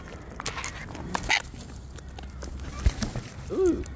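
Sulphur-crested cockatoos feeding at a seed tray: scattered sharp clicks of beaks working the seed, a short harsh squawk about one and a half seconds in, and a brief low rising-and-falling call near the end.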